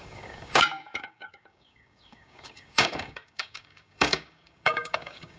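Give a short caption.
Pieces of a stained wooden radio-cabinet tossed into a brick fire pit, clattering against the brick and each other: about six sharp knocks.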